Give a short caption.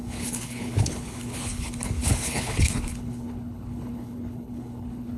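Rustling and crinkling of a diamond painting canvas and its plastic cover film being handled, in three spells with a few soft knocks, over a steady low hum.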